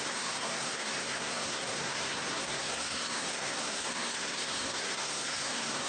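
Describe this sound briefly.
Small mountain stream running steadily over rocks and a little cascade, a constant rush of water.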